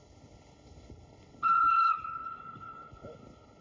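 A train horn sounds one short, steady single-tone blast about one and a half seconds in. It is loud for about half a second, then trails off at the same pitch over the next couple of seconds.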